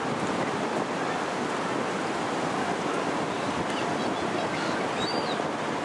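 Wind blowing across the microphone in an open Ferris wheel gondola: a steady rushing noise, with a few faint high chirps in the second half.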